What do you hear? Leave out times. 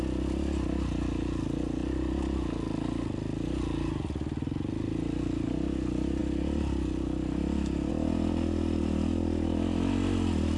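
Dirt bike engine running steadily as the bike is ridden.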